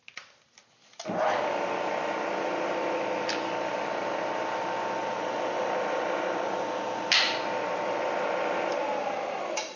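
Precision Matthews PM-935TV vertical milling machine's spindle motor and quill power-feed gearing starting about a second in and running steadily with a whine. About six seconds later a sharp clack is heard as the automatic depth stop trips the power down-feed. The motor winds down near the end.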